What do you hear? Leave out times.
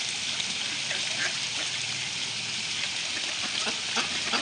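Mallard ducks quacking over a steady trickle of running water.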